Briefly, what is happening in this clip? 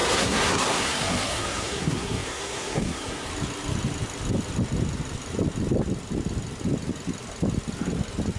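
Subaru Legacy 2.5i's EJ25 flat-four boxer engine, hood open, free-revved from idle.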